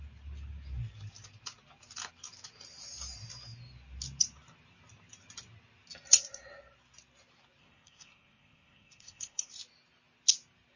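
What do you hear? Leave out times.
Irregular clicking and tapping from typing and handling things at a desk.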